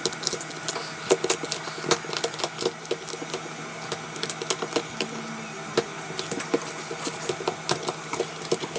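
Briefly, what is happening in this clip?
Small metal hand tools scraping and chipping at the cracked glass back of an iPhone 8 Plus: many irregular sharp clicks and scratches.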